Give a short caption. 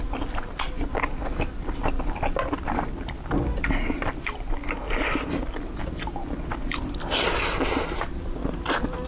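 Close-miked eating sounds from a person eating boiled fish head and rice by hand: wet chewing with many quick mouth clicks and smacks, and several louder sucking bursts as he takes bites and sucks at the food and fingers.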